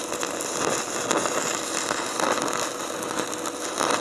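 Stick-welding arc from a 3/32-inch (2.4 mm) Forney electrode at 70 amps on a Rubik MMA 225 inverter welder, giving a steady crackle that swells and dips unevenly. The workpiece is too thin, and the arc is melting it.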